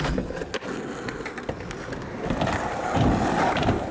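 Skateboard on a concrete skatepark: a few sharp clacks of the board in the first second, then the wheels rolling over the concrete, getting louder toward the end.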